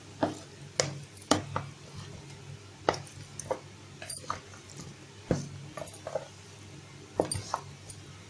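A metal spoon knocking and scraping against a bowl as chicken drumsticks are turned over in a wet marinade: about a dozen short, irregular clinks.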